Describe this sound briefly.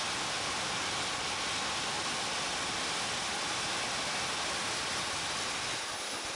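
Small jet engine running steadily, a loud, even rush of exhaust.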